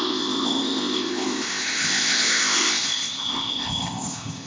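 A row of dirt bikes revving hard and pulling away together off the start line of a cross-country race, many engines running at once.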